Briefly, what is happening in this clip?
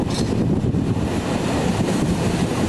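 Train running on the rails: a loud, steady rumble.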